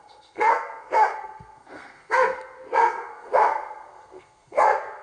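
Hunting dog barking at a sable it has treed: about seven sharp barks in spaced groups of two and three, each with a short echo.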